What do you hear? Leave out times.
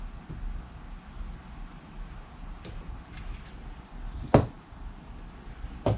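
Casino chips clicking as they are picked up and set down on a craps table: a handful of sharp, separate clicks.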